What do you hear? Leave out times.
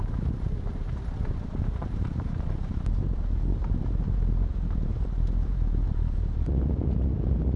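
Car driving.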